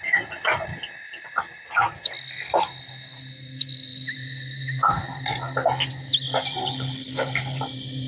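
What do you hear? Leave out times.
Carrot pieces frying in hot oil in an iron kadai.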